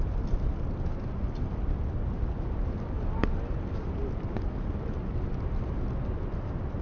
Ave, New York, NY, USA - cold winter